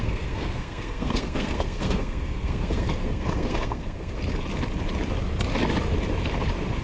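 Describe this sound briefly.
Mountain bike rolling over a rough trail, heard through an action camera's microphone.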